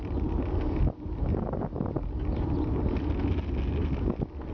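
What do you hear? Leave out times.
Wind buffeting a bicycle-mounted camera's microphone while riding along a road, with a low rumble from the tyres on tarmac and a steady hum.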